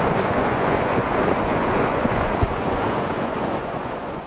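Heavy rain and strong wind lashing a small dome tent, heard from inside it: a loud, steady rush of rain on the fabric with wind buffeting the microphone, easing slightly near the end.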